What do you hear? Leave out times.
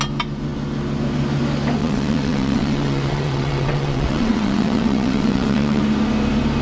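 Heavy-duty rotator wrecker's diesel engine running steadily.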